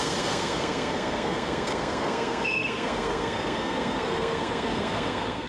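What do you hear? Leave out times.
Brasília Metro train running through a station.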